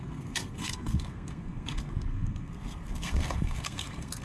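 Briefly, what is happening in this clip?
Steel wire mesh and rebar clinking and rattling as they are handled, in scattered sharp clicks.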